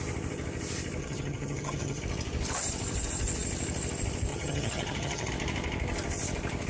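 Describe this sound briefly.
A fishing rod cast.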